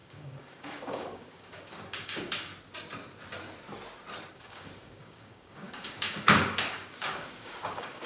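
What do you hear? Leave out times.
Hands smoothing pasted wallpaper onto a wall: intermittent rustling and rubbing of the paper against the wall.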